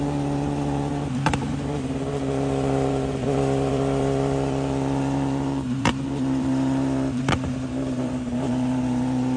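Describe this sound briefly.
BMW S1000RR inline-four with an Arrow titanium full exhaust running steadily at highway speed.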